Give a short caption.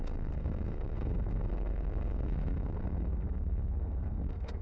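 1930 Ford Model A's four-cylinder flathead engine running steadily, heard from inside the cab, on its newly fitted FSI distributor.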